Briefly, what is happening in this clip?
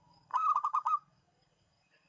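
Zebra dove (perkutut) cooing.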